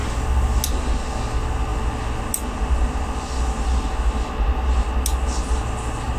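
Ender-3 3D printer's stepper motors on TMC2209 drivers running during sensorless homing: a low steady hum whose upper part switches on and off, with three sharp clicks about a half, two and a half and five seconds in.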